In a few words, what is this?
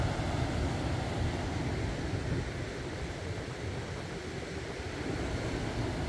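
wind and surf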